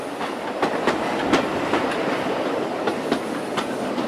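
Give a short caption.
Steam train running along the line, heard from beside the locomotive: a steady clatter of wheels over the rails with many sharp clicks.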